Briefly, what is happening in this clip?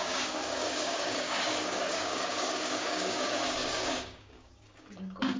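Hot water running steadily from a tap to fill a container for soaking laundry.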